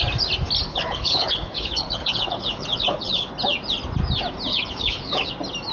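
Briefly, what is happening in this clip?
Chicks peeping continuously in many rapid, short, high chirps, with a hen's lower clucks now and then.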